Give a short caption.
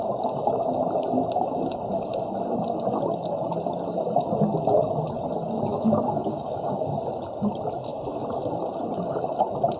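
Muffled underwater rush of water with bubbling, as picked up by a camera underwater during a scuba dive. It is steady.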